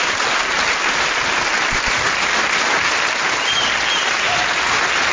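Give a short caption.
Crowd applause: many hands clapping in a dense, steady stream.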